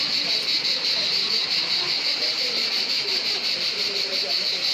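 Cicadas buzzing in a loud, steady, high-pitched chorus with a fast, even pulse.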